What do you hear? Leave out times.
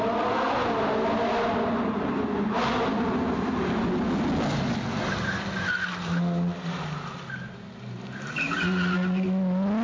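Ferrari 458 Italia's 4.5-litre V8 driven hard, on an exhaust the owner believes is not stock: repeated full-throttle runs with the pitch climbing through the gears, lifts and downshifts, and a few short sharp cracks.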